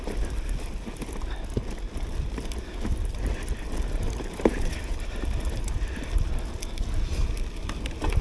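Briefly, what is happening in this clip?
CUBE Cross Race Pro gravel bike rolling over a dirt and grass forest track: steady tyre rumble and wind buffeting the action camera's microphone, with scattered knocks and rattles as the bike goes over bumps.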